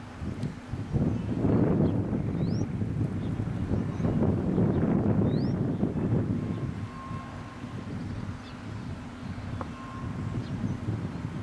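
Wind buffeting the microphone in uneven gusts, a low rumble that is strongest in the first half. Two short rising chirps come through, about three seconds apart.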